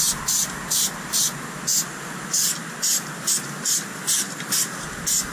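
Aerosol can of Turtle Wax label and sticker remover spraying in short, quick squirts, about two to three hisses a second, onto old vinyl boat decals to soften their adhesive.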